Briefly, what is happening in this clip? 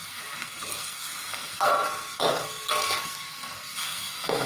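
Pumpkin leaves and white mushrooms sizzling in a hot metal pan while a metal spatula stirs them, clanking and scraping against the pan about a dozen times.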